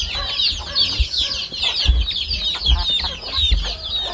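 A flock of native chickens calling: many chicks peeping nonstop in high, falling chirps over hens clucking, from a flock the keeper calls hungry. A few dull low thumps come through under the calls.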